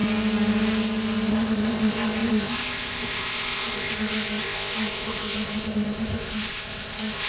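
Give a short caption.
Quadcopter drone's propellers and motors humming steadily in flight, with a few brief wavers in pitch as the motors adjust.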